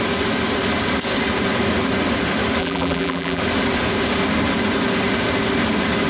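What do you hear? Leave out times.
Sliced meat and onion frying in a nonstick pan: a steady sizzle over a low hum, with a few light clicks and scrapes of the spatula and utensils.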